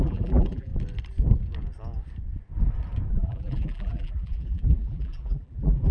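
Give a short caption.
Wind buffeting the microphone in gusts, with rustling and knocks of a climbing rope being taken in hand over hand at a belay anchor.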